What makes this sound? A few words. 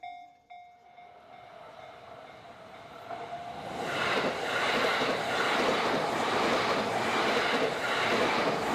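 train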